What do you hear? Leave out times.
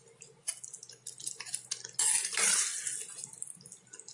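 A spoon stirring a thick, wet tomato-onion masala in a pan, with irregular scrapes and clicks of the spoon against the pan.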